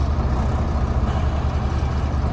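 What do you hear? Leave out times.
1996 International 4700LP tow truck's engine idling steadily, with an even, low hum.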